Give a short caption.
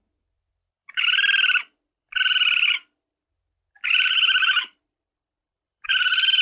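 Weasel calling.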